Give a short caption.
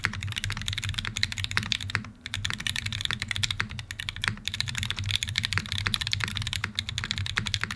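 Fast, continuous typing on a custom mechanical keyboard with lubed UHMWPE-stem JWK H1 linear switches in a brass plate, a gummy O-ring mount and GMK keycaps. The keystrokes come densely.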